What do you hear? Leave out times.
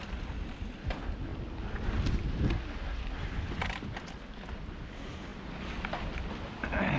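Mountain bike ridden fast down a dirt singletrack: tyres rolling over dirt, rocks and roots with the chain and frame rattling and clattering over the bumps.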